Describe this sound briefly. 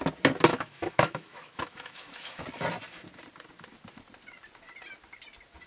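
Irregular knocks, scrapes and crackles from hands handling a plastic whitewater kayak's hull and cockpit rim, coming in clusters with short lulls between.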